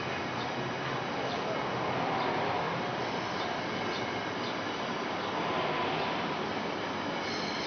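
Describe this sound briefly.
A VRE commuter train's bilevel passenger coaches rolling past as the train pulls out, steady rumble with light clicking of wheels over rail joints.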